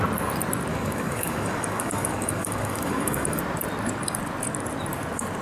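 Several cats lapping milk from a plastic bowl: an irregular run of small, quick wet clicks over steady low background noise.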